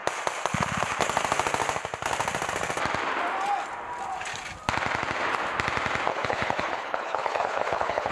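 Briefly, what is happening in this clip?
Rapid automatic rifle fire. A few short bursts come first.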